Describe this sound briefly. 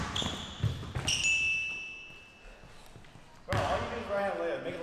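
A basketball dribbled on a hardwood court, bouncing over and over, with rubber-soled sneakers giving short high squeaks as the players cut and change direction. It echoes in a large indoor gym.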